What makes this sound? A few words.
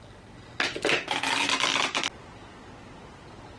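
object handling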